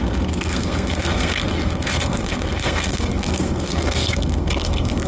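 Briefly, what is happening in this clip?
Rustling and crinkling of a fabric bag being opened and rummaged through, with several sharp knocks as things are taken out and set on the desk.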